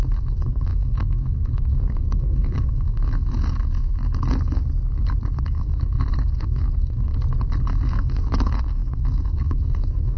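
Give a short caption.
Road noise heard inside the cab of a Chevy Colorado ZR2 pickup driving on a gravel road: a steady, deep rumble from the tyres and running gear, with scattered small ticks and rattles.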